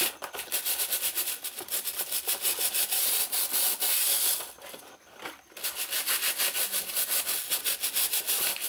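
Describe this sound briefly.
A brush scrubbing the grille of an Arno Turbo Silêncio fan in quick back-and-forth strokes.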